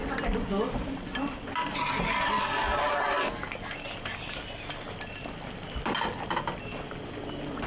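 Metal cookware clanking against a wok of simmering broth. A hissing patch comes about two seconds in, and a sharp metal clank with a few smaller clinks about six seconds in.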